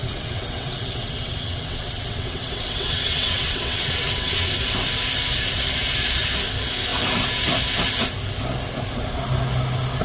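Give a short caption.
Rotary carving handpiece running a diamond bit at a few thousand RPM, grinding into wet fire agate, over the steady hiss of two dust-collection vacuums. The grinding grows louder in two long stretches.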